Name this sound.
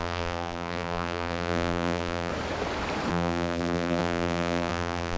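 waves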